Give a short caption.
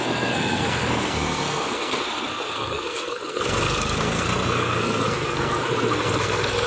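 Mahindra 275 DI tractor's three-cylinder diesel engine running while pulling a fully loaded trolley, its pitch rising and falling with the revs.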